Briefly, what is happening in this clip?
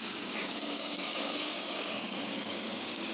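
Hands kneading and gliding over the bare skin of a lower back in a deep-tissue massage, picked up close by a microphone worn on the therapist's wrist: a soft rubbing hiss that swells and fades with slow strokes.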